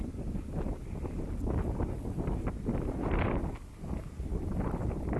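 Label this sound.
wind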